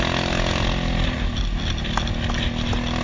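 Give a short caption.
Motorcycle engine heard from the rider's seat, its pitch rising over and over as it accelerates and easing off between.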